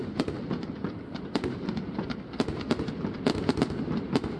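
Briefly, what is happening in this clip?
Fireworks display going off continuously.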